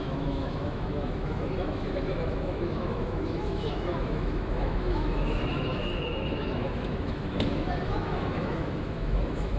Gare d'Aix-en-Provence TGV, Aix-en-Provence, France - hall ambience, walk
TGV train station ambience, Saturday morning, people waiting for departure
11 January 2014, ~08:00